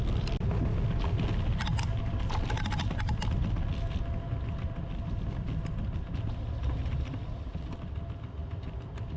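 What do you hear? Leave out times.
Wind rumbling on the microphone and road noise while riding a bicycle.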